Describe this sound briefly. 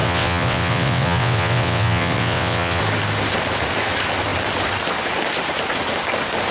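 Steady rain pattering, an even hiss of drops.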